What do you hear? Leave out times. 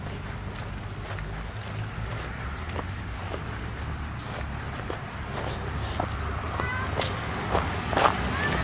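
Footsteps of someone walking over mulch and grass, a string of irregular soft crunches and clicks. Behind them runs a steady high-pitched drone of insects.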